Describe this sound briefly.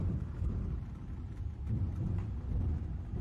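A London bus on the move, heard on board.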